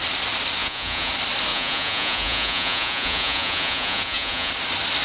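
Corn buñuelos deep-frying in a pan of oil at medium heat: a steady sizzling hiss of oil bubbling around the dough balls.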